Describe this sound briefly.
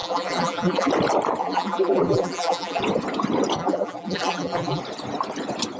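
Choppy sea water sloshing and slapping against the side of a drifting boat, in uneven, irregular splashes.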